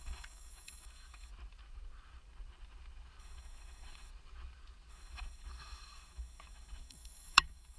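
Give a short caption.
Mountain bike being ridden over a rough forest trail: a steady low rumble with the bike rattling and sharp knocks over roots and rocks.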